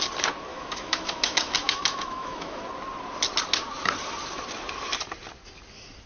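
A cardboard puppet and paper scenery tapping and clattering against a homemade paper toy theatre as they are moved by hand. There is a quick run of taps, a few more bunched together in the middle and a last one about five seconds in, over a thin steady tone that stops at about the same point.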